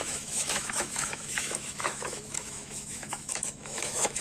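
A sheet of paper handled and folded by hand: irregular rustles and small clicks as the paper is creased.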